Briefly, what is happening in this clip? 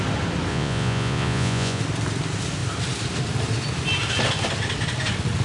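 Steady low drone of a motorcycle engine running without change, with faint clicks and clinks of utensils at the food stall.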